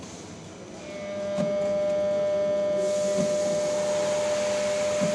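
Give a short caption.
A SAVEMA friction feeder and conveyor running.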